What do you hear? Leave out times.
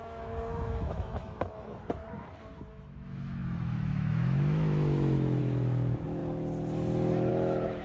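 Several cars lapping a race circuit and passing one after another, their engines rising and falling in pitch as they accelerate, change gear and lift off.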